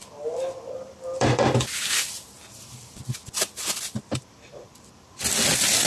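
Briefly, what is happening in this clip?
Plastic sheets crinkling and rustling as frozen chapli kebab patties are peeled apart, with knocks as the hard patties are set down on an aluminium tray.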